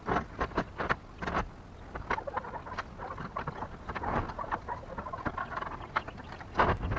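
Wind rumbling on the microphone, with a string of short, sharp knocks and clanks scattered irregularly, the loudest a pair near the end.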